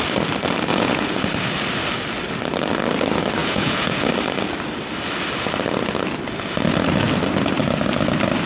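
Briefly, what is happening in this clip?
Fireworks finale: aerial shells bursting in a dense, continuous barrage of bangs and crackling, with a few brief lulls.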